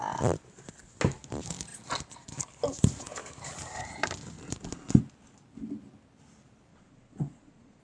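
A brief voice-like sound, then a run of knocks, clicks and rustles for about five seconds as the recording device is handled, moved and set down. It goes quiet after that.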